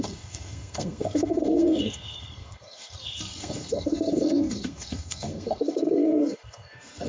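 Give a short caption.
Domestic pigeon cooing.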